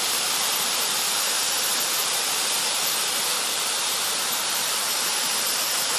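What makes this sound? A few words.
waterfall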